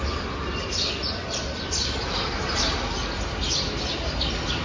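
Small birds chirping, many short high calls a few times a second, over a steady low rumble.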